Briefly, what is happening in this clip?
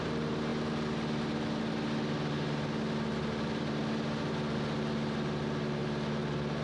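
Cessna 140's four-cylinder air-cooled Continental engine and propeller running steadily, heard from inside the small cabin.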